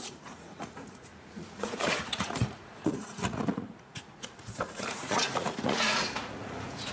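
Irregular rustling, clicks and knocks of cardboard, foam and plastic packaging being handled while an inverter is unboxed.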